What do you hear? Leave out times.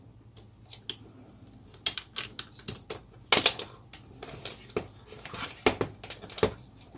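Plastic and metal parts of a laser printer fuser unit clicking and knocking as they are taken apart and handled.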